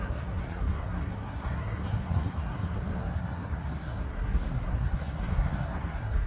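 Wind buffeting the phone's microphone: a low, gusty rumble, with faint short high chirps over it.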